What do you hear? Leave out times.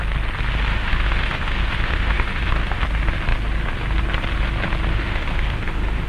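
Dry grass burning in a bush fire, with a steady, dense crackling.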